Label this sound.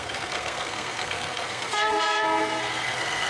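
rail speeder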